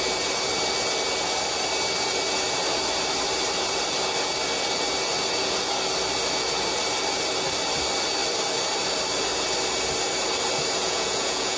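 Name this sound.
blower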